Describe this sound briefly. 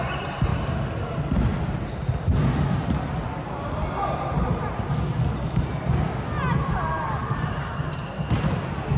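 Volleyballs being struck and bouncing on a sports-hall court, giving irregular sharp thuds, over the chatter of players in a large hall.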